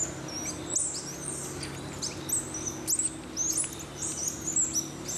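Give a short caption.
A troop of squirrel monkeys chirping and twittering: a rapid, unbroken stream of short, high-pitched peeps.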